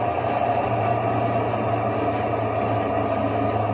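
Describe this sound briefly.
Motorcycle engine running steadily at cruising speed, heard from the rider's seat behind the windscreen, with no revving or gear changes.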